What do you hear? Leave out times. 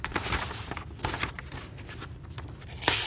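A 52100 carbon-steel bushcraft knife slicing through a hand-held sheet of printed paper to test its edge: three long cuts.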